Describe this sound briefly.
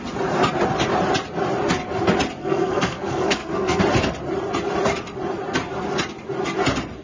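Homemade steel robot suit's motors and metal joints working as it moves and swings its arm.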